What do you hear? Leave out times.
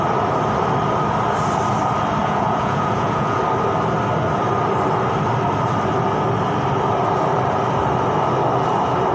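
Elevated electric metro train of the Bangkok BTS Green Line heard from inside the carriage while running between stations: a steady rumble of wheels on rail with a steady high whine.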